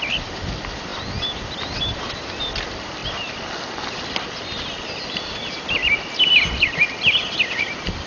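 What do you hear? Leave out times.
A songbird singing in quick chirping phrases, in two bouts.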